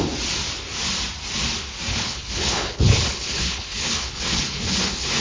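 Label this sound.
paint roller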